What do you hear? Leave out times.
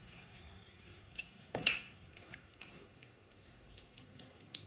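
Small metal parts being handled and fitted by hand: scattered light clicks and clinks of brass fittings, screws and aluminium pieces.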